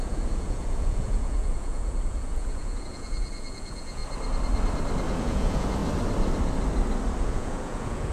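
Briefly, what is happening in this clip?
Small waves breaking and washing up a sandy beach.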